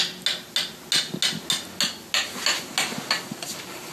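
A run of light, sharp clicks or taps, about three a second and slightly uneven in spacing.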